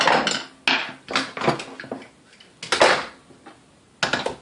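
Metal hand tools clattering and clinking as they are rummaged through, picked up and set down on a workbench: a string of sharp, uneven knocks, the loudest about three seconds in.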